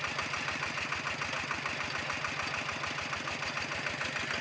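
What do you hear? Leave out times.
Small engine driving a water pump, running steadily with an even, rapid chugging pulse while it pumps floodwater out of a rice paddy.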